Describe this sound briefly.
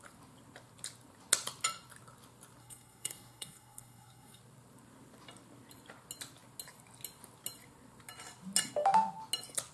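A metal fork clinking and scraping against a dinner plate while someone eats baked chicken and rice, with quiet chewing in between. The taps come scattered and irregular.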